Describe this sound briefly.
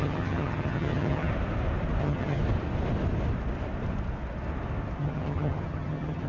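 Boeing 737 MAX's CFM LEAP-1B turbofans at takeoff thrust as the jet lifts off and climbs away.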